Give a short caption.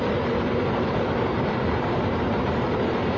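Steady, loud vehicle or engine noise, unbroken and without distinct beats or changes in pitch.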